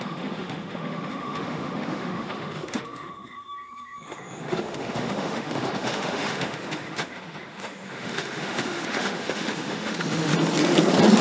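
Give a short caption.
LEGO 7938 passenger train running along plastic track, heard from a camera riding on the train: a steady whirring and rattling of the Power Functions train motor and wheels.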